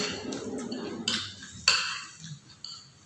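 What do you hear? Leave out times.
Spoons and forks clinking and scraping on ceramic plates, with chewing: a scattering of short, irregular clinks.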